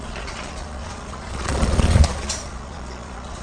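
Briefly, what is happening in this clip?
Soft sounds from a budgie's cage over a steady low hum.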